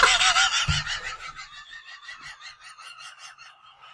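A woman laughing hard: loud at first, then trailing off about a second in into faint, quick, breathy pulses of near-silent laughter.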